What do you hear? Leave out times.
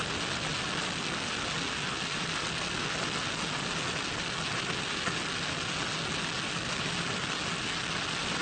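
Cessna 172N in flight: its four-cylinder Lycoming engine and propeller drone steadily under a heavy rush of wind over an externally mounted camera.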